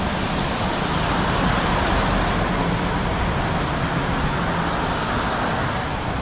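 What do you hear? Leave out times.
City street traffic: a steady hum of vehicles.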